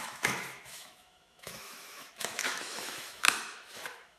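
Cardboard packaging being handled and pulled open to take out a book: rustling and scraping with a few sharp knocks, the loudest nearly three and a half seconds in.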